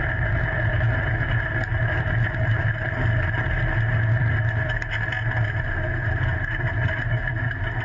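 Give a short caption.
Off-road buggy driving steadily along a gravel dirt track: an unbroken drone of motor and drivetrain mixed with tyre noise on the gravel.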